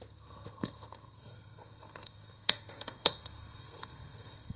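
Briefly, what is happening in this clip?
Fingers picking and prying at the top flap of a cardboard toy box, making scattered small clicks and scrapes with a few sharper clicks.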